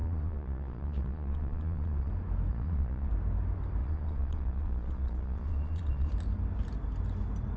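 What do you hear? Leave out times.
Steady low outdoor rumble with a constant hum underneath.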